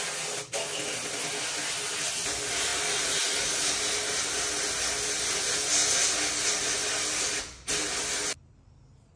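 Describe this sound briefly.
Compressed-air abrasive blaster in a blast cabinet hissing steadily as it strips an aluminium engine flywheel and other two-stroke brush cutter engine parts, with a few short breaks in the blast.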